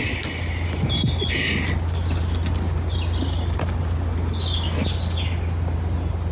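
Small birds chirping in short high calls, in two spells, with a few sharp ticks in between over a steady low background hum.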